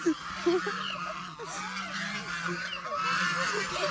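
A flock of white domestic geese honking, many overlapping calls, as the birds hurry toward a plate of food held out to them.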